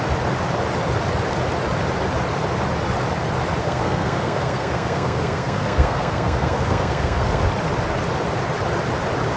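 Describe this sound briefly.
A shallow river runs over gravel and stones with a steady rushing babble.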